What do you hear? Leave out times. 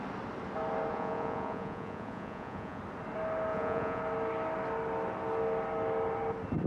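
Locomotive air horn sounding a chord in a series of blasts.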